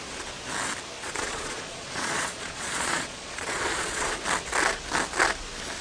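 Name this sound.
pencil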